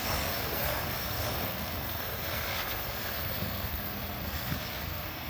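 Low rumble of a freight train's last covered hopper cars rolling away on the rails, fading slowly as they recede.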